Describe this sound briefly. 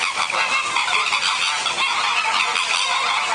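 A flock of American flamingos honking, many calls overlapping in a dense, unbroken chatter.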